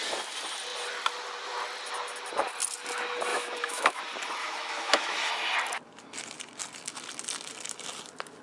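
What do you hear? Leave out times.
Aerosol spray-paint can hissing as red paint goes onto a clear plastic jar.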